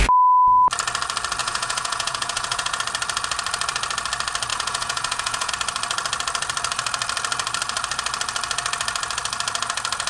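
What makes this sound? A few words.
film projector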